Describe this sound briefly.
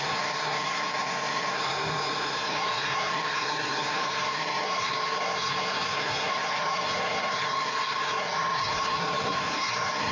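A motor running steadily with a constant hum.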